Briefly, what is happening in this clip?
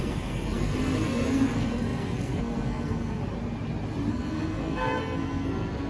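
Street traffic.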